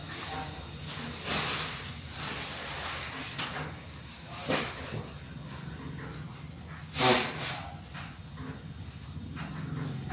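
Mitsuba 12 V brushless motor turning slowly with no load, running very quietly: a faint steady low hum with a thin high whine. Being brushless and without a reduction gear, it has nothing to make noise. A short breathy hiss comes about one and a half seconds in and a louder one about seven seconds in.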